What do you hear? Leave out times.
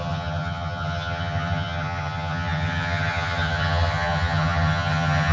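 Sonalika DI-50 RX tractor's diesel engine running.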